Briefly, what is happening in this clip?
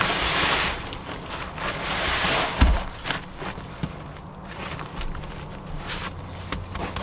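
Irregular knocks, taps and scuffing of hand work on a roof at a brick chimney base.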